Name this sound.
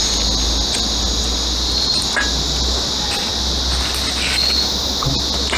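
insects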